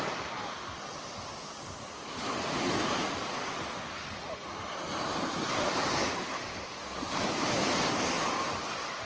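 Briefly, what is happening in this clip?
Small Black Sea waves breaking and washing up over a shingle beach of pebbles.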